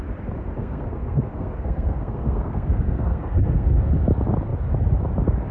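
Wind buffeting the microphone: a gusty, uneven low rumble that swells a little past the middle.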